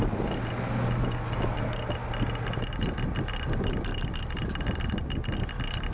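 Wind buffeting the microphone and road noise from riding a bicycle at about 15 mph. A steady low hum runs under it for the first three seconds or so, then fades out.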